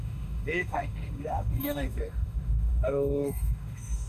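Steady low rumble of a car driving, heard from inside its cabin, under a few words of speech.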